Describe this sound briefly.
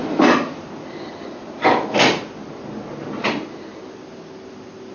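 Pool balls and cue: about nine sharp clacks spread irregularly across the stretch, some in quick pairs, with a low rumble of rolling balls between them.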